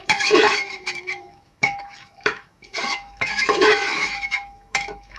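A spoon stirring beef and onion in an aluminium pressure cooker, scraping around the pot and clinking against its metal sides. Two longer scrapes and a string of sharp clinks, several of which leave a brief metallic ring.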